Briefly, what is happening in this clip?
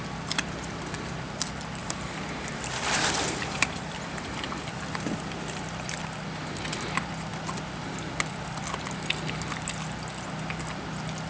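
Outdoor ambience.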